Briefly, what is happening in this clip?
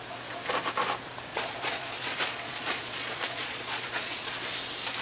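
Light handling noises: a few short scratchy rustles and clicks.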